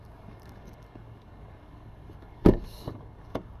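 A Jeep Renegade car door shutting with one loud thud about two-thirds of the way through, followed by a lighter latch click.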